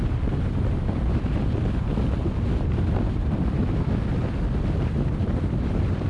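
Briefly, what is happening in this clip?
Car driving at road speed: a steady rumble of tyre and wind noise, strongest in the low end, with no changes.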